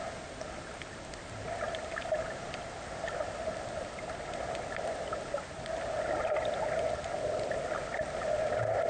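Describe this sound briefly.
Underwater sound picked up by a camera on a coral reef: a steady hum of a few wavering tones that swells and fades, with scattered clicks and gurgles of water.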